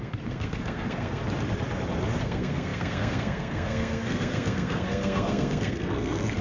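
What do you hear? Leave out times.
Several enduro dirt bike engines, two-stroke KTMs among them, revving up and down at once with their pitches crossing, as the bikes are worked up a steep dirt climb.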